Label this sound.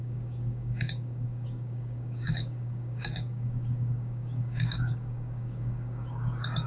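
computer mouse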